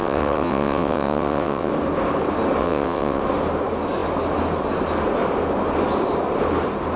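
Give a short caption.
Metro train running underground, heard as a steady rumble of wheels and running gear.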